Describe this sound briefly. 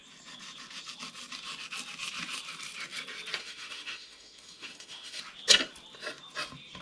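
Fillet knife scraping and sawing along a bluegill fillet on a wooden cutting board as it is cut free of the skin.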